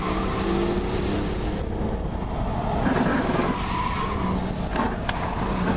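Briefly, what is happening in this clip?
Car engines held at high revs, their pitch rising and falling in long pulls, with tyre noise from a Nissan Skyline drifting ahead, heard from inside the following car.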